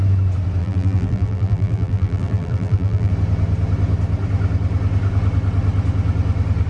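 Chevy Silverado's LS V8 idling just after starting, with a rapid pulsing beat. The owners suspect it is missing, and the check-engine light flashes for a cylinder 7 misfire.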